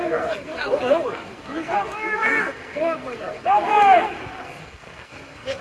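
Several voices shouting calls on a rugby pitch, too far off to make out as words. The shouting falls to a lull about a second before the end.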